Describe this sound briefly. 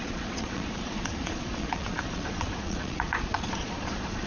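Steel spoon stirring a flour-and-water paste in a small stainless-steel bowl: faint scraping with scattered light metallic clinks.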